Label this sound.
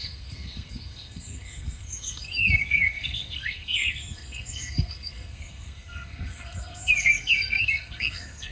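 scrub robin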